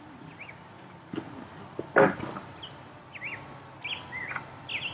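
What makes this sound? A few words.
wood knock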